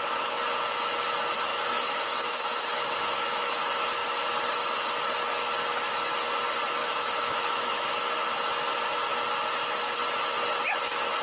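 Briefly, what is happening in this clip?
Hand sanding of a car's painted body panel with a sanding pad, heard as a hiss in stretches, over a steady machine hum with a few constant tones. A few short squeaks break in now and then.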